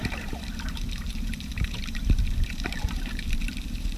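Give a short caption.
Underwater sound picked up by a camera held below the surface: a muffled low rumble of moving water, with scattered faint clicks and a few brief swells.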